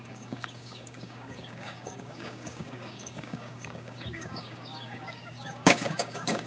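Horse's hooves cantering on arena dirt, soft irregular hoofbeats, then a run of much louder thuds about five and a half seconds in as the horse takes off and lands over a small jump.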